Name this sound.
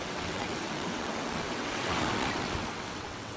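ocean waves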